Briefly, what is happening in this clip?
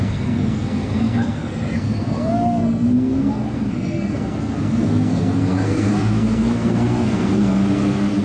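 Street ambience: a steady rumble of road traffic with the indistinct voices of passing pedestrians rising and falling.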